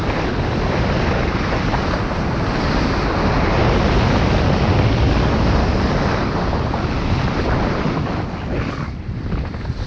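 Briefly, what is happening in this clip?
Wind rushing over the microphone of a skier's action camera during a fast downhill run, mixed with the skis scraping over packed snow.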